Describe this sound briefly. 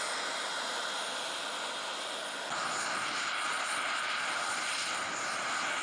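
Jet aircraft engine noise.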